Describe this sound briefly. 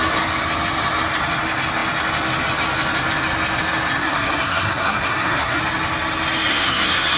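Battery-powered HO-scale model train running along the layout: a steady mechanical running noise of wheels on track and drive.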